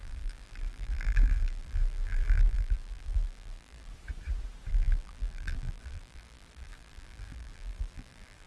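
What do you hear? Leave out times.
Thin sea ice cracking and breaking up.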